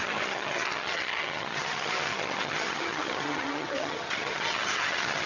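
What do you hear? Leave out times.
Ice hockey play: sharp clacks and knocks of sticks and puck, some against the boards, over indistinct shouting from players and spectators.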